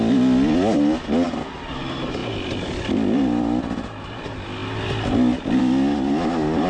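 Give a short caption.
Single-cylinder off-road engine revving up and down again and again.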